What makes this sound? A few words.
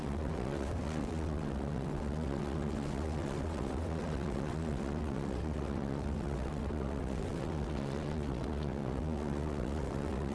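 boat engine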